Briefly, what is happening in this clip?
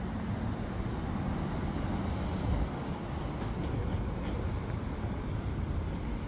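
Road traffic on a city street: cars going by with a steady noise.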